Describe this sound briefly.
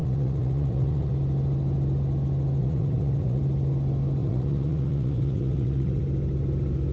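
Small helicopter in flight heard from inside the cabin: a loud, steady drone of engine and rotor with a fast low beat from the rotor blades.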